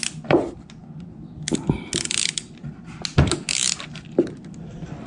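Quarter-inch drive ratchet clicking in short bursts, with metal clinks from the 8 mm socket, as the oil filter cover bolts are worked loose.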